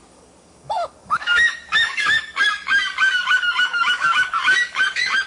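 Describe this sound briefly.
Red-legged seriema giving its loud yelping call.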